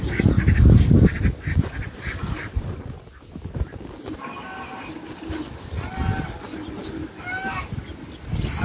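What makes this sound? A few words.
goose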